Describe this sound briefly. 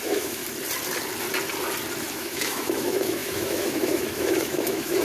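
Slices of taro root (arbi) frying in oil in an aluminium karahi, with a long metal spoon stirring and scraping through them over a steady rushing noise.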